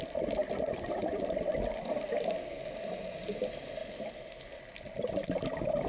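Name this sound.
scuba bubbles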